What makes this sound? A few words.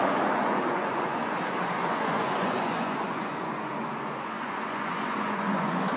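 sports car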